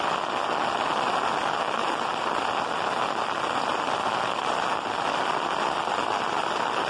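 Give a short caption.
Heavy rain falling steadily on clay-tile roofs: a dense, even hiss with no letup.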